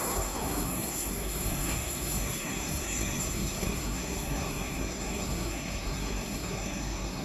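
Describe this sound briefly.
Train running through a railway station with its wheels squealing on the rails, the sound slowly fading.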